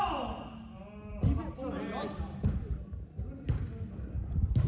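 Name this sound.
football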